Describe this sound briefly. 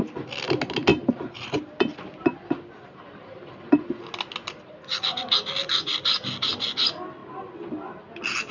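Small metal knife blade scraping along slate pencils in quick, repeated rasping strokes.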